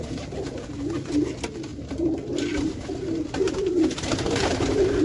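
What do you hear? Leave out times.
A loft full of Pakistani and Indian high flyer pigeons cooing together in a steady, overlapping chorus, with wings flapping now and then as birds take off and land.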